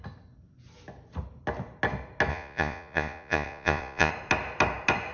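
Chef's knife chopping fresh dill on a wooden cutting board: steady knife strikes, about three or four a second, starting about a second in and growing louder.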